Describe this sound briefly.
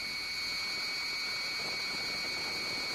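Radio-controlled model helicopter spooling up.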